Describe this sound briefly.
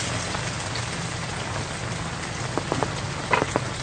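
Steady rain pattering, with scattered sharper ticks of single drops.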